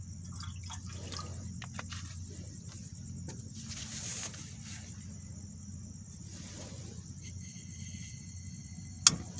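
Portable camping gas stove being lit under a kettle: a faint thin hiss of gas from about two-thirds of the way in, then one sharp igniter click near the end, over a steady low rumble.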